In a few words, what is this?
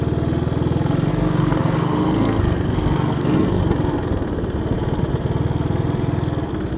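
ATV engine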